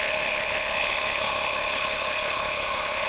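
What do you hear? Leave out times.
Portable electric tyre air pump running steadily as it inflates a car tyre through a hose on the valve stem: a continuous motor hum with a steady whine.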